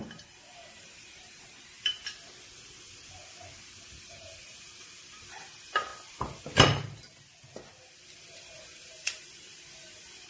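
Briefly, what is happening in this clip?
Hammer blows on a valve jammed in a motorcycle's aluminium cylinder head, to drive it out.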